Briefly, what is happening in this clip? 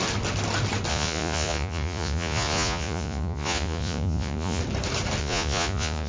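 A Doritos chip bag crinkling and crackling as it is handled and pulled open, a long run of sharp crackles with a few louder snaps.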